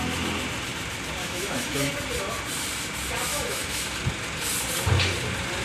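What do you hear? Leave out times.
Sand sliding out of a tipped dump-truck bed as a steady hiss, with the truck's engine running low underneath.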